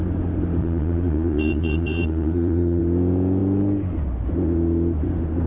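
Suzuki Hayabusa motorcycle engine running under way, its pitch climbing slowly as it accelerates and then dropping about three and a half seconds in as the throttle eases. A vehicle horn gives three short toots about one and a half seconds in.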